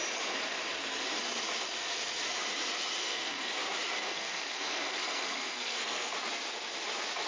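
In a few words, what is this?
train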